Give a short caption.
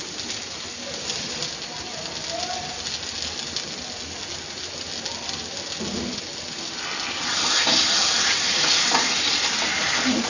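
Thick taro-flower and hilsa curry sizzling in a frying pan.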